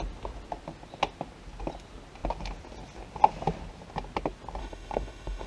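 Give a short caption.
Rear-view mirror and its plastic trim shroud being handled and fitted by hand: a run of small plastic clicks and taps.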